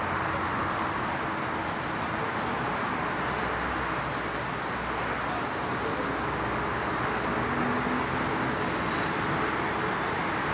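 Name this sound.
airport noise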